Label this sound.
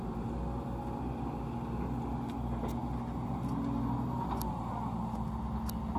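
excavator engine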